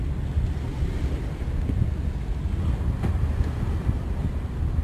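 Wind buffeting the microphone, an uneven low rumble, with a single sharp click about three seconds in.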